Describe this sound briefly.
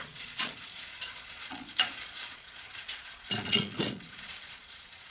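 A wrench and loose metal engine parts clinking and clanking against each other as the lock nut and fittings of a steam engine's low-pressure crosshead are worked by hand. There are several separate clinks.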